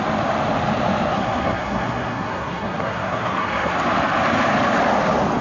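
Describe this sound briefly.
Road traffic passing close by.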